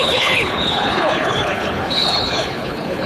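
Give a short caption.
Background of an indoor wrestling tournament: many voices of coaches and spectators echo through the hall, mixed with short high squeaks and thuds from wrestlers' shoes and bodies on the mats.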